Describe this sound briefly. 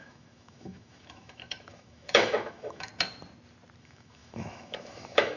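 A 14 mm wrench clinking and knocking against the lathe motor's mounting nuts and studs: a few scattered metal clinks.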